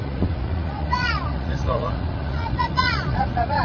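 Road and engine noise inside the cabin of a moving car: a steady low rumble, with a voice over it a few times.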